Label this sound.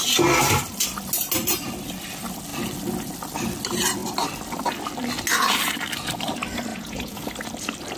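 pot lid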